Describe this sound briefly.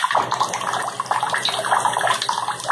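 Water from a tap running steadily into a washbasin, the stream splashing into a pool of liquid in the bowl.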